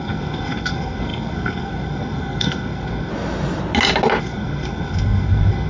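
Light clicks of chopsticks and shells against ceramic bowls as mussels are picked out of a seafood soup. About four seconds in comes a short clatter of several sharp clicks as a mussel shell lands on a ceramic plate.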